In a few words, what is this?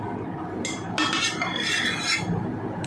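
spoon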